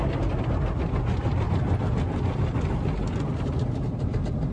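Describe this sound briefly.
Coleman Hanna tunnel car-wash equipment heard from inside the car: cloth wash brushes slapping and rubbing over the windshield and body while water streams onto the glass, a steady heavy rumble.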